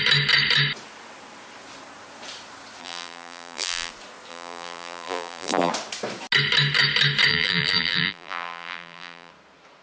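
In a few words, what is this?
buzzing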